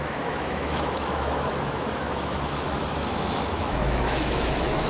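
Metro bus running: a steady rumble of engine and road noise, the low rumble getting louder about three and a half seconds in.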